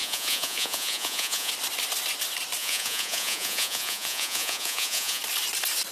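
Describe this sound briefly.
A round wire-mesh hand sieve being shaken to sift flour into a metal basin: a fast, steady rasping rattle of flour and mesh.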